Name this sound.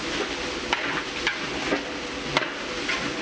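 cooking pot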